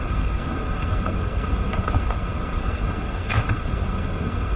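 A few light clicks at a computer, then one louder, sharper click about three and a half seconds in, over a steady low background hum.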